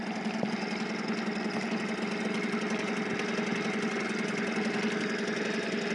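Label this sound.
outboard motor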